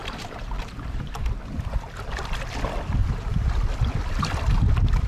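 Wind buffeting the microphone over water lapping around a small boat; the low rumble of the gusts grows louder about halfway through.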